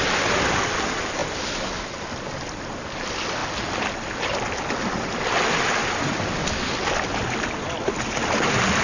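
Sea swell surging and breaking against a rock ledge, three washes of surf rising and falling, the loudest near the end.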